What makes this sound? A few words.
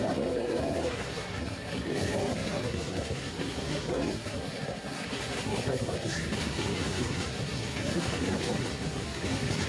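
freight train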